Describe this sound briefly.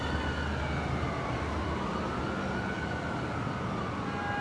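Emergency vehicle siren wailing in slow rising-and-falling sweeps over steady city traffic noise.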